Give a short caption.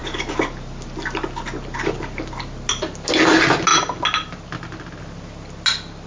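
A metal spoon stirs and scrapes a thick cream cheese mixture in a cut-glass bowl.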